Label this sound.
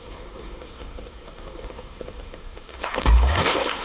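beaver tail slap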